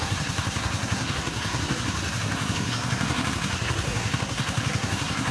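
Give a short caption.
Two-wheel hand tractor's engine running steadily as the tractor drives through wet paddy mud, with a fast, even beat and no change in speed.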